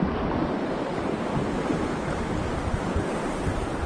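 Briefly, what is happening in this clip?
Fast river water rushing through rapids around an open canoe, a steady churning noise, with wind buffeting the microphone now and then.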